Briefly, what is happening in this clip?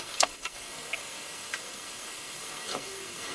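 Scattered light metallic clicks and taps from hand-assembling a brushless servo motor onto its aluminium mounting plate, with an Allen key working the screws, in a near-silent room.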